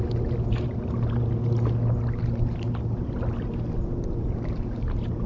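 Water splashing and dripping around a kayak on the water, in irregular small splashes, over a steady low hum.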